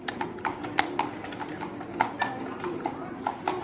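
Horse's hooves clip-clopping on a tarmac road as it pulls a two-wheeled cart past, about four or five sharp strikes a second.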